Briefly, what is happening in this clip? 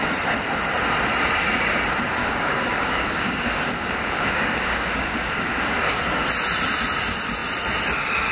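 An MTA R160B subway car train with Alstom propulsion running past close by, a steady rumble of its wheels on the rails.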